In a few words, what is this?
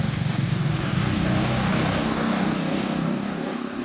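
motorcycle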